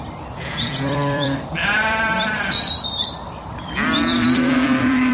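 Zwartbles sheep bleating: three separate calls, the last and longest starting about three and a half seconds in.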